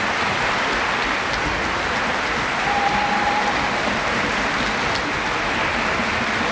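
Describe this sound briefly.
Audience applauding steadily, with a few short calls rising above the clapping.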